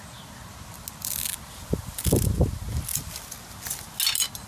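Scissors snipping through a strip of vinyl lawn-chair webbing in a few short cuts, with dull knocks and handling noise as the cut strip is moved around. The knocks, about halfway through, are the loudest part.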